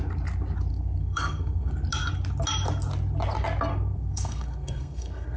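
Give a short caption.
Close-miked chewing of a mouthful of cheesy baked spaghetti, with scattered wet clicks and small crunches.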